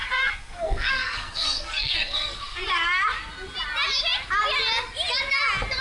hosingen, kindergarden, playground
At a playground of the local kindergarden. A larger group of kids either playing ball or climbing on a wooden construction.
Recorded in the morning time on a warm, windy summer day.
Hosingen, Kindergarten, Spielplatz
Auf einem Spielplatz im lokalen Kindergarten. Eine größere Gruppe von Kindern spielt Ball oder klettert auf eine Holzkonstruktion. Aufgenommen am Morgen an einem warmen windigen Sommertag.
Hosingen, école maternelle, cour
Dans la cour de l’école maternelle du village. Un important groupe d’enfants jouent à la balle ou escaladent une construction en bois. Enregistré le matin un jour d’été chaud et venteux.
Project - Klangraum Our - topographic field recordings, sound objects and social ambiences